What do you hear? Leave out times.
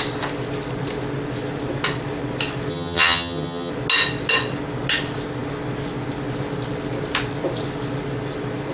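Large metal spoon stirring wet grated cassava in a glass mixing bowl as water is worked in, with a soft scraping and about seven irregular sharp clinks of the spoon against the glass. A steady low hum runs underneath.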